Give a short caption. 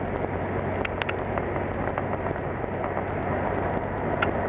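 Ford Ranger pickup with a 2.9 L Cologne V6 heard from inside the cab while driving: a steady low engine drone under road and tyre noise, with scattered small clicks and rattles.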